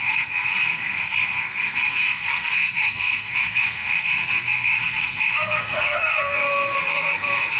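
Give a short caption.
Dense chorus of frogs and crickets calling together in a steady shrill trill.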